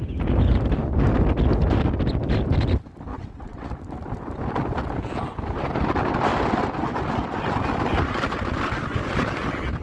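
Strong wind buffeting the microphone with a heavy low rumble that cuts off suddenly about two and a half seconds in, leaving gusty wind and small waves washing onto a sandy shore.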